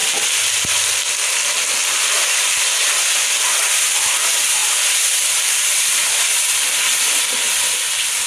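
Tomato paste sizzling loudly in hot oil with fried onions, garlic and green chillies as a steel ladle stirs it. The steady hiss eases slightly near the end.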